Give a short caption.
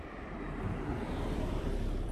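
Street traffic: two road vehicles pass one after the other, their tyre and engine noise swelling and fading.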